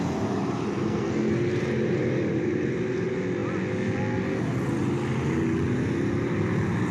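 A pack of dirt-track stock cars racing through a turn, several engines running loudly at once, their pitches overlapping and wavering.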